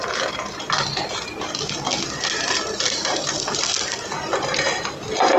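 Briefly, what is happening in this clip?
Metal spatula scraping and tapping on a tawa griddle as a toasted bread sandwich is pushed and lifted.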